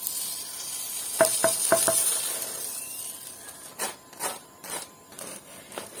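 Four quick metallic clinks with a short ring, from utensils against a frying pan, then a knife crunching through crisp toasted bread in a series of short crackly strokes.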